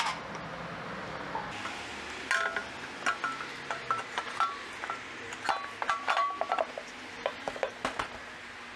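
Small metal parts and hand tools clinking and clicking while a scooter's plastic transmission cover is fitted back on, many sharp knocks with brief ringing, thickest from about two to eight seconds in.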